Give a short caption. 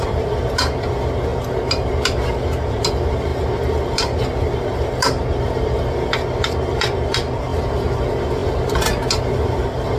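Wooden spatulas stirring cabbage in a stainless steel pot, knocking and clacking against the pot's sides and rim.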